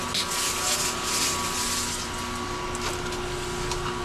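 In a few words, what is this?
air conditioner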